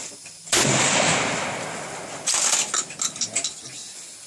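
A single shotgun shot just under a second in, its echo fading over a second or so, followed about two seconds later by a quick run of sharp clacks from the pump action being cycled.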